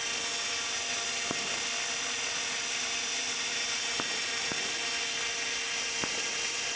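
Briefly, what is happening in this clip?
Thunder Tiger Raptor E720 electric RC helicopter, in a scale Black Shark fuselage, hovering low: a steady high whine from its motor and gears over the rush of the main rotor.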